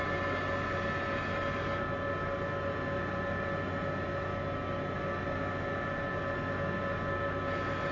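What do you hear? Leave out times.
Fryer ET21 CNC lathe powered up, a steady machine hum and whine made of several held tones over an even whir.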